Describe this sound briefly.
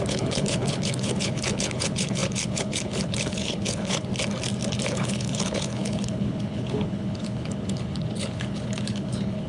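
Plastic seasoning sachets for an instant bowl noodle crinkling and tearing as they are opened and emptied into the bowl, with dry bits pattering in.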